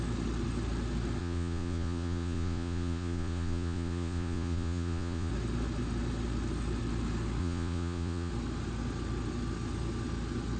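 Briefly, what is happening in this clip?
Trane 4-ton central air conditioner condensing unit running steadily: a compressor hum under the whoosh of the condenser fan blowing out hot air.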